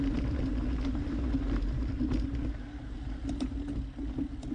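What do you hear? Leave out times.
Mountain bike rolling down a dirt singletrack: tyre rumble and wind on the microphone with a steady buzz.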